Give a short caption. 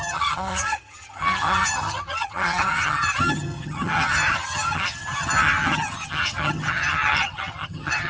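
A flock of domestic geese honking, many short calls overlapping without a break.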